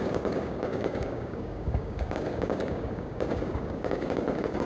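Fireworks display: aerial shells launching and bursting in quick succession, many sharp bangs at an irregular pace of several a second.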